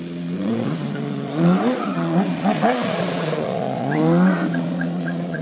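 Sport motorcycle engine revving during a stunt run: the pitch climbs, then the throttle is blipped up and down several times in quick succession in the middle, with one more rise near the end before it drops back toward idle.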